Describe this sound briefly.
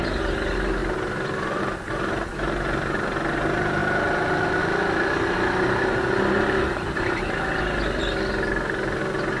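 Honda 200 cc single-cylinder four-stroke engine of a Sodi GT5R rental kart running under load at speed, its pitch rising and falling gently through the corners.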